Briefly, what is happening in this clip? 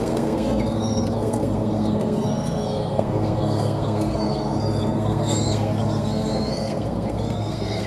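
Small birds chirping and calling repeatedly in short, quick notes, over a steady low hum.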